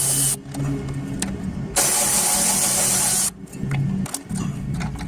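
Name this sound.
impact wrench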